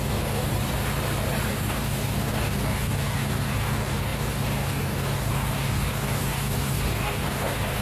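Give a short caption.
High-pressure water gun spraying down a concrete mixer truck: a steady hiss of water over the continuous hum of a running engine.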